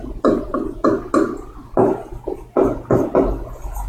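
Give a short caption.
Writing by hand on a board.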